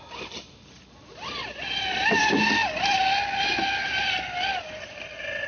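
Traxxas TRX-4 RC crawler's electric motor and drivetrain whining. The whine rises in pitch as the truck speeds up about a second in, holds fairly steady for about three seconds, then eases off. A couple of sharp knocks come about two seconds in.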